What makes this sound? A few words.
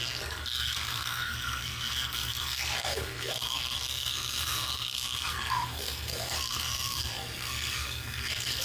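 toothbrush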